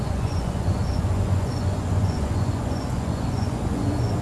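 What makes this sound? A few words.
cricket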